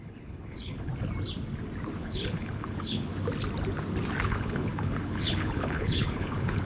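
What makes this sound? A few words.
water and birds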